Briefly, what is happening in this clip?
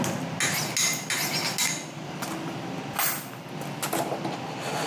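Irregular metal clanks, knocks and rattles of steel workshop gear being handled: a lathe chuck being loosened and a lifting chain being rigged.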